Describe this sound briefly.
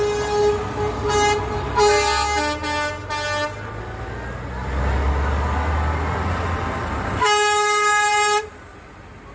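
Truck air horns sounding again and again at several different pitches as Scania trucks drive past, some blasts long and some in short quick toots, over the low rumble of diesel truck engines.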